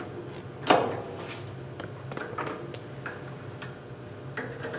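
A wooden bowl blank knocks once against the metal four-jaw lathe chuck as it is seated on its tenon, followed by light clicks and taps from the chuck key as the jaws are tightened.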